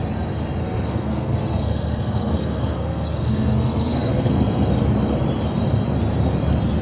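T-72 tank on the move: its V12 diesel engine running steadily under the rattle of its steel tracks, with a steady high whine over it. The sound grows louder about halfway through.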